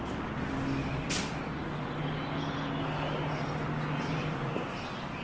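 Street traffic, with a vehicle engine running with a steady low hum that shifts pitch about two seconds in. A single sharp click comes about a second in.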